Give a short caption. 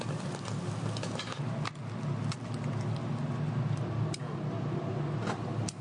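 Pork sizzling on a grill over a steady low hum, with scattered short clicks and taps.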